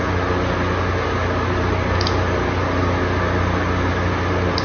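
Steady low hum and hiss of a laptop's cooling fan, with a few light clicks: one at the start, a quick pair about two seconds in, and another pair near the end.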